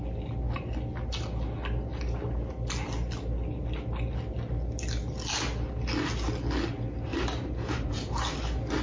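Potato chips being bitten and chewed close to a lapel microphone: irregular crisp crunches, the loudest about five and seven seconds in, over a steady low hum.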